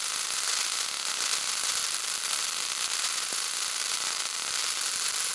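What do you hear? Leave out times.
MIG welding arc crackling and hissing steadily on a vertical-up weld in steel plate with 0.035 wire, starting abruptly and running without a break.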